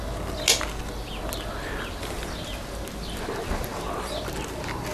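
Hand pruning shears snipping through ficus ginseng roots: one sharp snip about half a second in, then a few faint clicks over quiet room tone.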